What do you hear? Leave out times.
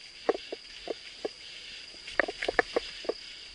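Mountain bike rattling and clattering over a bumpy dirt forest trail: quick irregular knocks.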